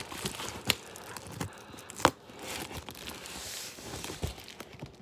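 Scissors cutting into a FedEx Express mailer, the envelope rustling and crinkling, with a few sharp snips; the loudest comes a little over one and a half seconds in.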